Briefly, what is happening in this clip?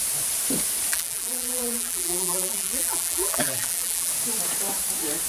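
Socca batter sizzling in its round metal pan inside a wood-fired oven, a steady hiss.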